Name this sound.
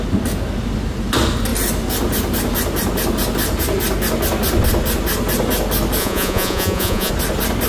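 ticking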